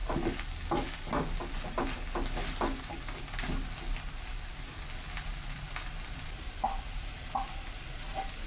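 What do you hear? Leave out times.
Fried noodles and vegetables sizzling in a steel wok while a spatula stirs and tosses them, with frequent scrapes and knocks of the spatula against the wok.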